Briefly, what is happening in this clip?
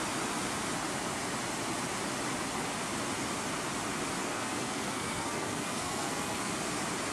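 Wide river waterfall pouring over a rock ledge into churning whitewater, a steady rushing roar.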